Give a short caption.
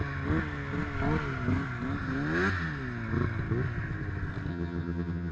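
Ski-Doo snowmobile's two-stroke engine revving up and down again and again in short blips.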